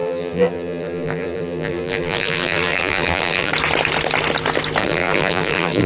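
Audience clapping that starts about two seconds in and carries on as dense, irregular applause; before it there is only a faint steady hum.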